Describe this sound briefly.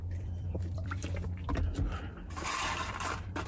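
A person chewing and crunching food close to the microphone.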